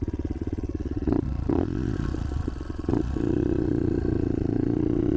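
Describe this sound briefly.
SSR pit bike's small single-cylinder four-stroke engine running under way.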